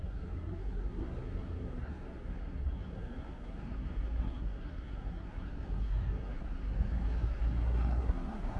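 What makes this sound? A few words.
road traffic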